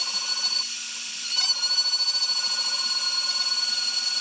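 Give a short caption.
Carbide 3D router on a Shapeoko CNC machine.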